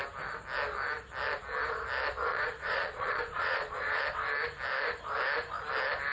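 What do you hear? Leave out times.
Tropical frogs calling in a chorus during a wet-season storm.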